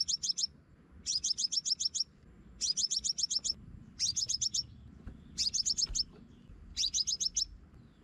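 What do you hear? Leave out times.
Crimson sunbird call played as a trapping lure.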